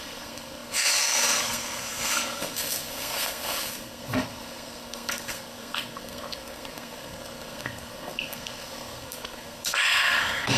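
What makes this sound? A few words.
beer bottle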